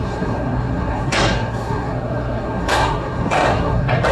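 Stainless steel ring cutter knocking down onto the granite counter through a sheet of biscuit dough: four separate sharp knocks at uneven intervals, over a steady low hum.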